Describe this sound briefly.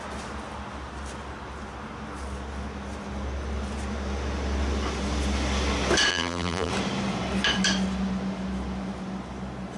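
Sharp metal clinks with a brief ring as steel bar clamps are handled and adjusted on a plywood box.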